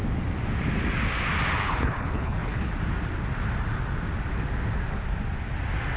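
Car driving on a city road: a steady low rumble of road and wind noise, with two swells of tyre hiss, one about one and a half seconds in and one near the end.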